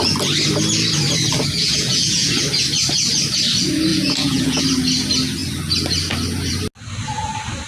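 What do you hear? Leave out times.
Raw chicken pieces handled and cut with a knife in a plastic bowl, with scattered clicks and knocks.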